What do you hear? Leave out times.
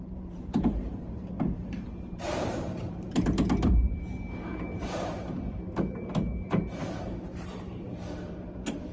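Metal control handles in a train driver's cab being worked by hand: the master controller and reverser lever clicking and clunking through their notches in irregular sharp clicks, over a steady low hum.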